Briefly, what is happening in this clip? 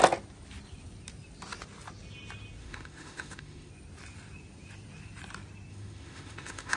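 Small plastic toy trucks being handled and turned over in the hand: scattered light clicks and rattles.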